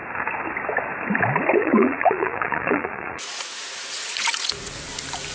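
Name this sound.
water splash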